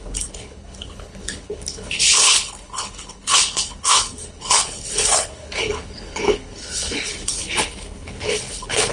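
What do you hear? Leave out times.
Close-up crunching and chewing of crispy fried wheel chips (wheel-shaped fryums).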